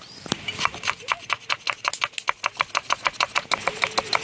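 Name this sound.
knife chopping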